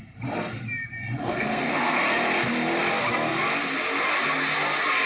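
Box Chevy engine blipped a few times, then held at high revs while the car spins donuts, its rear tires squealing steadily.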